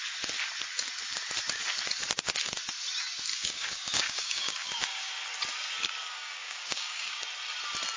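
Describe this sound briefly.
Hand tools working on bare metal on the engine block and oil pan: a steady scraping hiss broken by many sharp clicks and taps.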